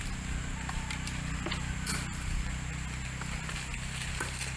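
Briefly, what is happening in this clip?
Sugarcane stalks being chopped by hand with a blade into short planting pieces (patdan).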